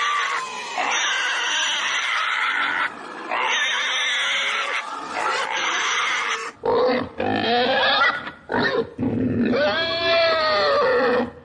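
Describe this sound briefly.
Pigs calling: a string of short, separately recorded pig calls, some high-pitched and rising and falling in pitch. They are cut together with abrupt starts and stops.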